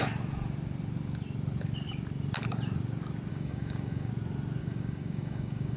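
Swish of a baitcasting rod being cast in the first half-second, then a single sharp click about two and a half seconds in, the loudest sound.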